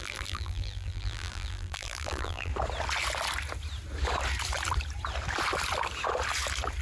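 Irrigation water running along an earthen furrow channel, with irregular gurgling and splashing that comes and goes, busiest through the middle. A steady low rumble lies underneath.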